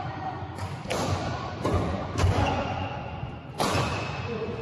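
Badminton rackets striking a shuttlecock: a few sharp smacks about a second apart, each ringing on in the echo of a large sports hall, with a dull thud about halfway.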